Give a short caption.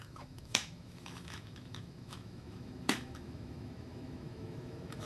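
Plastic surprise-egg halves and candy being handled: small clicks and taps.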